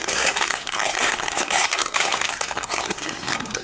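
Thin clear plastic bag crinkling and crackling as hands open it and pull out the plastic guide combs, a steady run of small crackles throughout.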